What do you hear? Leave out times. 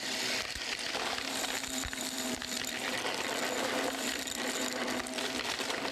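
Shark bagless upright vacuum cleaner running on carpet. Its motor gives a steady hum under a dense, crunchy crackle and rattle of small debris being sucked up through the nozzle.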